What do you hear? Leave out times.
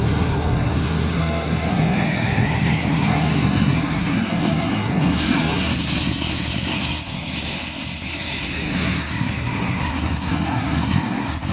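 Sonalika DI 50 Rx tractor's diesel engine running steadily under load as it pulls a rotary tiller through the soil.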